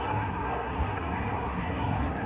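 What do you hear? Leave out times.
Bus diesel engine and road noise while driving: a steady low rumble.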